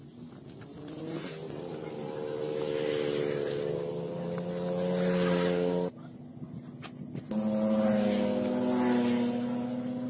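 A motor engine running with a steady hum, its pitch rising slightly; it cuts off abruptly a little under six and a half seconds in and comes back about a second later at a slightly higher pitch.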